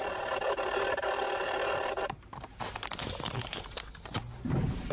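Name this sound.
car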